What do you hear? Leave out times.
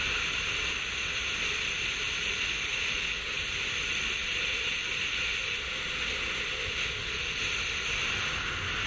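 Steady rush of wind and road noise from a car driving at speed on a racetrack, heard through a camera mounted on the outside of the car.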